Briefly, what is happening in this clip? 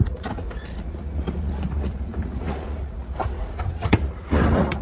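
Clinks, clanks and knocks of hand tools and loose metal parts as a car's interior is dismantled, with a few brief whirs of a cordless drill/driver.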